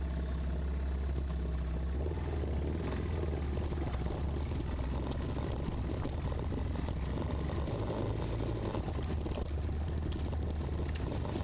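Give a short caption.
Off-road vehicle engine running steadily at low revs while driving over a rough, rocky dirt trail, its pitch stepping up and down several times. Frequent knocks and rattles come from the vehicle jolting over the rocks.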